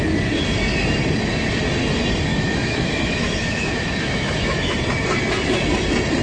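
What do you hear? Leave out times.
Freight train of coal cars rolling steadily past at close range, with the dense noise of steel wheels on rail. A thin, steady wheel squeal rides over it.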